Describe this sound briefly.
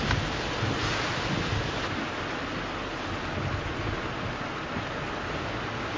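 Heavy typhoon rain and wind on a moving car, heard from inside the cabin: a steady rushing of rain and wet-road tyre noise over a low rumble.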